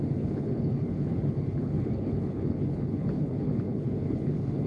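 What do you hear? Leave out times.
Steady, loud drone of an ATR 72-600's Pratt & Whitney PW127 turboprop and its propeller, heard inside the passenger cabin, with a constant low hum under the noise.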